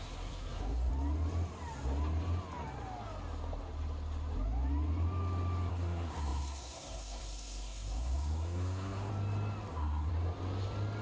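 Hindustan wheel loader's diesel engine revving up and down several times as it works the bucket, tipping a load of crushed stone into a tipper truck. About five and a half seconds in, a rushing hiss of stone pouring from the bucket into the truck bed comes through.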